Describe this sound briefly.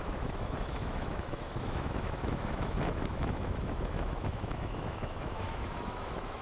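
Heavy wind noise on the camera's microphone over the BMW K1200R Sport's inline-four engine running at road speed. A rising engine note comes through a few times.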